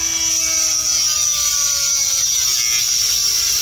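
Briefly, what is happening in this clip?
Handheld rotary tool clicking on and spinning up into a high whine.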